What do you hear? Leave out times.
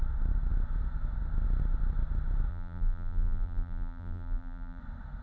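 Swapped 5.3-litre LS V8 engine and exhaust in a 1987 Oldsmobile Cutlass cruising, heard from inside the cabin as a steady low rumble with road noise.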